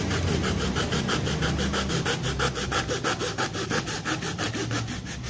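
A hand saw cutting through an old plastic washboard in quick, even back-and-forth strokes, about five a second.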